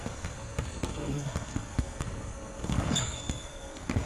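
Basketball being dribbled on a hardwood gym floor, irregular bounces, with a brief sneaker squeak about three seconds in.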